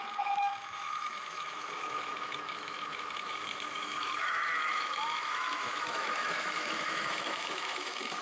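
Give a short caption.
OO gauge model trains running on the layout: a steady high motor whine with wheels rattling over the track.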